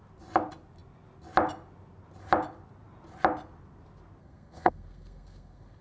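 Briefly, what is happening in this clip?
Kitchen knife slicing pickles on a bamboo cutting board.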